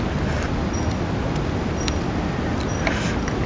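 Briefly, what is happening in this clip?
Crisp crunching clicks of lettuce-wrapped grilled fish being bitten and chewed.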